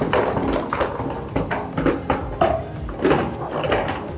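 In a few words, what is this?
cooking stir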